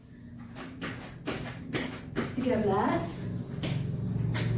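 Trainers landing and scuffing on an exercise mat over a tiled floor during skater hops and jumping jacks: a run of short thuds and knocks, with a brief bit of a woman's voice about halfway through. A steady low hum builds in the second half.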